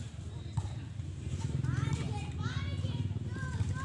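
Volleyball players calling and shouting, with two sharp slaps of a hand hitting the volleyball, one about a second in and one just before the end.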